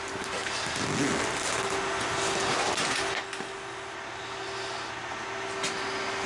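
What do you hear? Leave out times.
Rustling and rasping of a grow tent's zippered reflective fabric flap being handled, in irregular scrapes, over the steady hum of a small electric fan running inside the tent.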